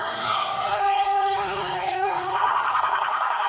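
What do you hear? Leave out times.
Fire engine sirens. A long siren tone slides slowly down in pitch throughout.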